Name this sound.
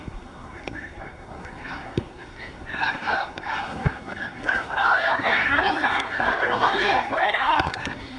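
shouting voices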